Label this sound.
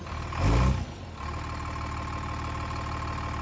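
diesel engine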